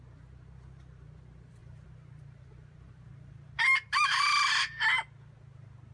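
Red junglefowl rooster crowing once, about four seconds in: a short, clipped crow in three parts, a brief opening note, a longer middle note and a short closing note.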